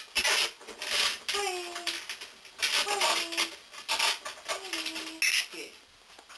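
Homemade wobble board rocking under a dog as it shifts and sits, giving irregular rubbing and scraping noises. A few short pitched tones and one sharp click about five seconds in, the loudest moment.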